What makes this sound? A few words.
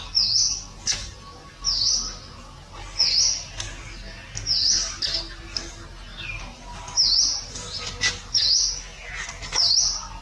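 bird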